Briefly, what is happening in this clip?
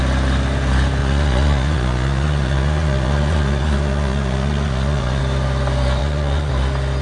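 Komatsu D20A small crawler bulldozer's diesel engine running at a steady pace while its blade pushes soil.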